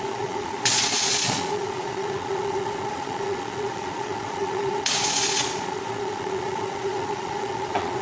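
Stick (arc) welding on a round steel grill grate: two short bursts of arc noise, under a second each, about half a second in and again about four and a half seconds in, as the bars are tack-welded. A steady hum runs underneath.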